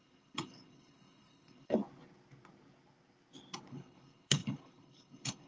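About seven short, sharp clicks and taps at irregular intervals, the loudest about one and a half and four seconds in, over a faint steady background.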